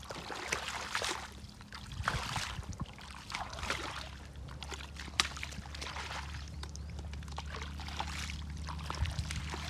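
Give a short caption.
Bare feet wading through shallow muddy water: irregular splashes and sloshes with each step.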